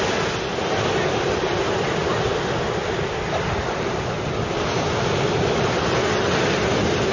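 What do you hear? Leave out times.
Steady wash of surf on the beach, with wind buffeting the microphone.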